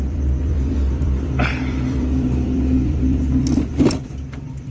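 Steady low rumble of a motor vehicle engine with a hum in it, fading about four seconds in. Light metal clinks and a sharp knock at about four seconds as the old power steering hose is worked loose between the metal lines.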